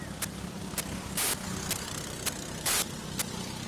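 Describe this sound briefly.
Steady low drone of a car heard from inside the cabin.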